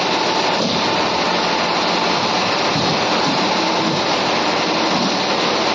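Hydraulic fly-ash brick-press machine running, a steady, loud mechanical noise.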